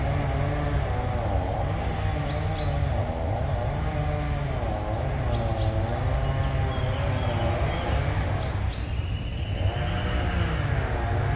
Arona. Chainsaws and green woodpecker
Morning in a chestnut grove. Nearby the workers are cutting trees with chainsaws.